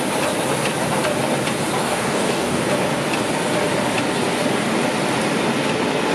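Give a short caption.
Steam-hauled passenger train arriving at a station behind Merchant Navy class locomotive 35018 British India Line. Its coaches roll past with a steady rumble of wheels and a clickety-clack over the rail joints.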